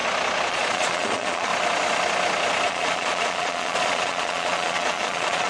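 Mercedes-Benz Unimog's diesel engine running steadily at low revs, with a thin steady whine that grows clearer about halfway through.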